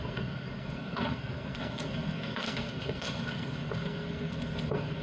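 Sharp cracks and knocks from an overturned car being winched across the roadside by a tow truck, four of them, the loudest about four and a half seconds in, over the steady hum of the truck's engine.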